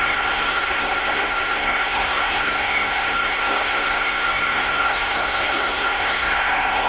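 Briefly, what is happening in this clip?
Small handheld craft heat gun running steadily, blowing hot air to dry decoupage medium on napkin-covered paper: a constant blowing hiss with a thin, steady whine.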